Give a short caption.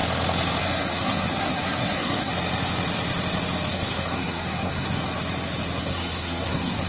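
Mahindra Arjun Novo 605 DI-i tractor's diesel engine running steadily while it pulls a rotavator puddling a flooded paddy field.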